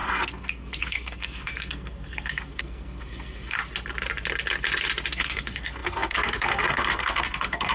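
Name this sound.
fizzing drink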